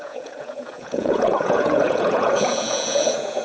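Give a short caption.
Scuba diver breathing through a regulator underwater: a short hiss at each inhale.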